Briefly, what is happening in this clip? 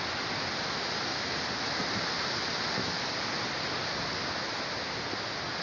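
Saptakoshi (Koshi) River in flood, its turbulent brown water rushing and churning: a loud, steady roar of floodwater.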